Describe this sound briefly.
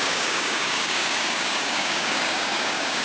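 Foaming mine-tailings wastewater rushing steadily down a rocky stream channel, a loud, unbroken sound of running water.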